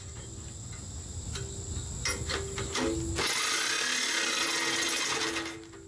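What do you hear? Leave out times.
Jigsaw cutting through the thin steel top of a propane-tank tongue drum.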